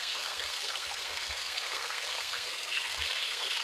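Steady rush of running water, with a few faint high chirps about three seconds in.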